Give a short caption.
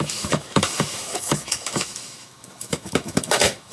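Cardboard shipping box being opened by hand.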